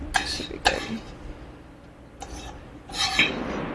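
A metal spoon clinking and scraping in a skillet of cooked corn: two sharp clinks in the first second, another a little past the middle, and a longer scrape about three seconds in.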